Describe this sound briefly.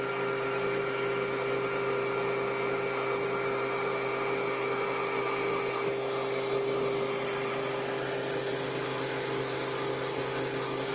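Metal lathe running under power feed while single-point cutting an 8 TPI thread along a long shaft.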